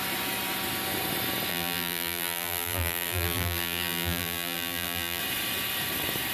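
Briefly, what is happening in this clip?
Roomba robot vacuum running, a steady whir of its motor and brushes, with a few dull thumps along the way.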